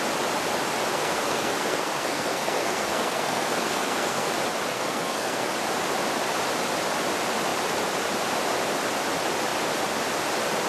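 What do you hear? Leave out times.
Fast mountain creek running over rocks and boulders in shallow rapids: a steady rush of white water with no breaks.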